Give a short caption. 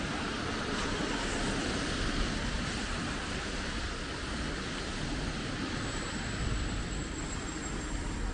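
Steady city street traffic noise, a wash of passing cars, with wind rumbling on the microphone of a moving bicycle.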